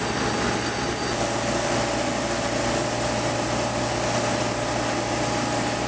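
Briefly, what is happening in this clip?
Steady cabin drone of a Flight Design CTSW light aircraft in cruise: its Rotax 912 engine and propeller running, with rushing air noise.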